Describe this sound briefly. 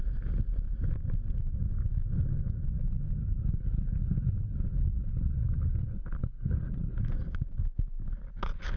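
Wind buffeting an action camera's microphone during a fast downhill run on snow, a steady low rumble with the hiss of sliding over the snow underneath.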